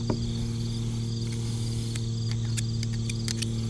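A steady low hum with crickets chirping faintly, and a few faint clicks as a knife blade smears grease over the chamber mouths of a revolver cylinder.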